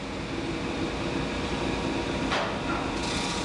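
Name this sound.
machine hum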